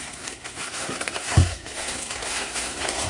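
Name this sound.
paper rustling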